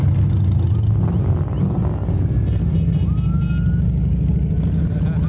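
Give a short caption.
A steady procession of cruiser and touring motorcycles passes at low speed, their engines making a continuous deep rumble.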